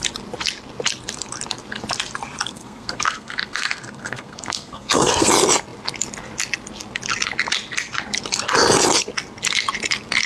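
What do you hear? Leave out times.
Close-miked eating of spicy beef bone marrow: wet chewing with many small clicks, and half a dozen louder noisy bites spread through.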